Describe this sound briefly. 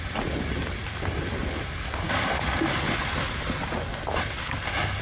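Tri-tip searing fat-cap side down over hot charcoal, the final sear of a reverse sear: a steady sizzle with scattered crackles and pops.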